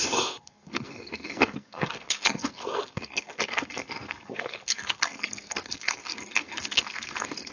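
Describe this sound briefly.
A person slurping and chewing soupy malatang noodles: wet slurps and mouth smacks.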